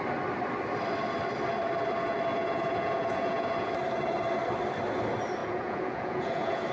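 Steady running noise of workshop machinery: a dense, unbroken mechanical din with a few steady tones through it.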